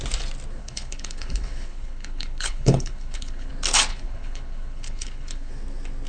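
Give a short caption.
Foil wrapper of a baseball card pack being torn open, crackling and crinkling in a run of sharp irregular clicks.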